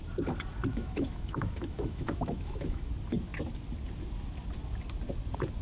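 A small boat sitting on the water, with scattered faint ticks and light knocks over a low steady rumble.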